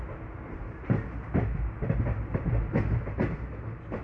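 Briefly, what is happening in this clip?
Train wheels running over rail joints with a steady low rumble.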